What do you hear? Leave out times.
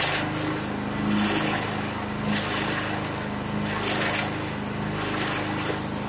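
Bearcat SC-3206 chipper shredder running on its 18 hp Duramax engine while branches are fed in.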